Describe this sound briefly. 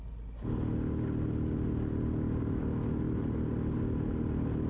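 A small fishing boat running on its electric trolling motor, a steady motor hum mixed with water and wind noise.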